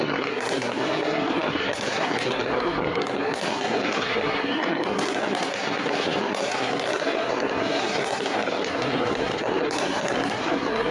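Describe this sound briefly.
Many fireworks and firecrackers going off together in a dense, continuous barrage of overlapping bangs and crackles, with no single blast standing out above the rest.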